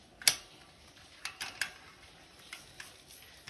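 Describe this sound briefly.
Hands handling a mountain bike's disc brake caliper and wheel: scattered small metallic clicks and taps, a few single sharp ones spread out.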